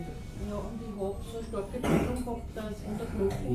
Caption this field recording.
nestroystüberl, nestroystr. 4, 4040 linz